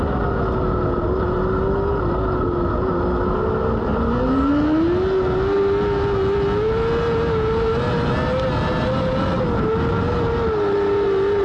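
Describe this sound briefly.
Non-wing micro sprint car's 600cc motorcycle engine running hard on a dirt oval.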